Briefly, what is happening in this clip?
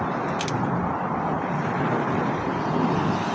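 Road traffic: cars driving by on a snowy city street, a steady hiss of tyres and engines.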